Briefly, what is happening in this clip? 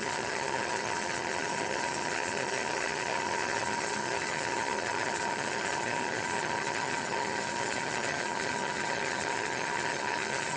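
Macpower Turn O' Mill 200 CNC turn-mill machine milling a metal workpiece held in the lathe chuck with an end mill in a Heimatec driven tool holder. It makes a steady machining drone with several even tones running through it and does not let up.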